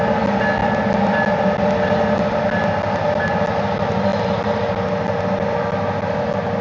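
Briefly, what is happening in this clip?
Double-stack intermodal freight train rolling past: a steady rumble of wheels on rail with a steady diesel drone and faint intermittent high squeals, slowly getting quieter as the locomotives move off.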